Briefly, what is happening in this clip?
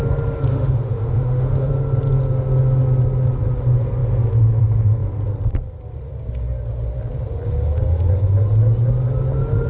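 Onewheel electric board's hub motor whining over the rumble of its tire on pavement. The whine rises and falls in pitch with speed.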